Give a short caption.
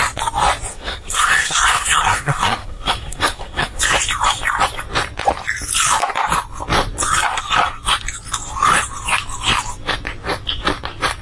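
Ice being bitten and chewed close to a clip-on microphone: dense, rapid crunching and crackling.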